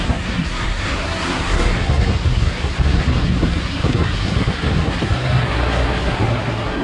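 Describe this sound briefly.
Fishing boat's outboard motor running at speed, with water rushing in the wake and wind buffeting the microphone.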